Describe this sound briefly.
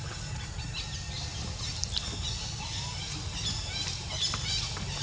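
Outdoor ambience: a steady low rumble with faint scattered high chirps and small clicks, and no single loud event.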